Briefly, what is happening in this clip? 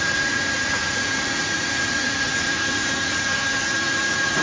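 McIntyre M20 can and metal baler running, its hydraulic drive making a steady high tone over a continuous noise.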